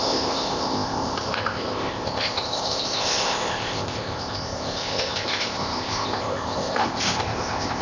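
Steady outdoor background noise, a faint even hiss, with a few light taps.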